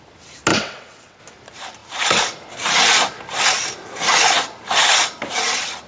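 A single axe blow biting into an oak trunk, then a two-person crosscut saw rasping back and forth through the oak in about six even strokes. A sharp knock comes near the end.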